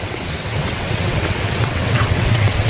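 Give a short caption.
Steady rain falling on a soaked lawn, an even hiss.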